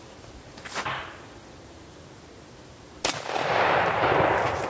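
A single 12-gauge shotgun shot about three seconds in, its report trailing off over the next second and a half. The shell is a homemade load of about 70 steel brads, about 7/8 inch long, packed head up.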